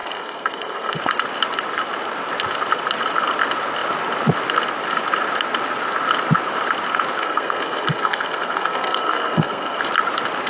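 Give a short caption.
Underwater ambience: a steady hiss with irregular sharp clicks and crackles.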